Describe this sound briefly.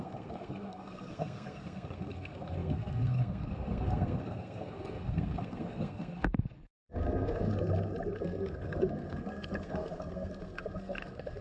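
Underwater sound of scuba divers' exhaled bubbles from their regulators gurgling and rushing past the camera.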